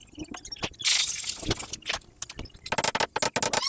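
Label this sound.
power tool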